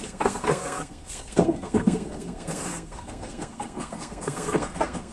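Irregular, faint scratchy rustling and small ticks from a needle and thread being pushed and drawn through fabric held taut in an embroidery hoop.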